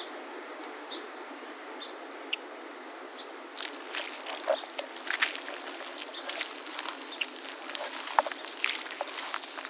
Réserve nationale de faune du Cap-Tourmente, Chemin du Cap Tourmente, Saint-Joachim, QC, Canada - Cap Tourmente
Orthoptères, oiseaux et amphibiens dans les marais à Scirpe au bord du Saint-Laurent, juillet 2013